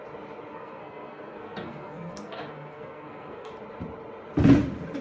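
Steady hum of a FUS22 milling machine running, with a few light metallic clicks. About four and a half seconds in there is a loud, short burst of noise lasting about half a second, and then the sound cuts off suddenly.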